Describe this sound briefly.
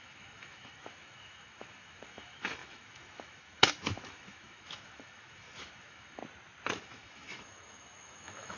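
Machete chopping through jungle vines and brush: irregular sharp chops.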